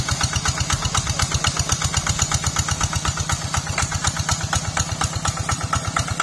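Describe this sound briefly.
Single-cylinder diesel engine of a two-wheel walking tractor running steadily under load, with a fast, even chugging as it drags its cage wheels through flooded paddy mud.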